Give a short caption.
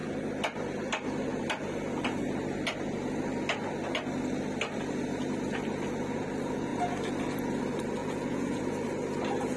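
JCB 3DX backhoe loader's diesel engine running steadily under load as the backhoe digs and swings soil, with scattered knocks and clanks from the bucket and falling soil.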